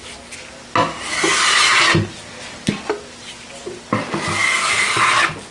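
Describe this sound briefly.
A metal scraper pushed across an oak tabletop, lifting off softened citrus stripper and old finish.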